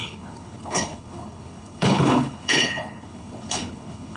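Cups and glass tumblers clinking against each other and the wire rack as they are lifted out of a dishwasher's upper rack. About six sharp clinks and clatters, the loudest about two seconds in, one with a brief ringing tone.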